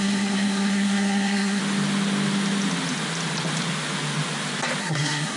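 Boat motor running steadily at trolling speed, its hum dropping in level about three seconds in, with two sharp clicks close together near the end.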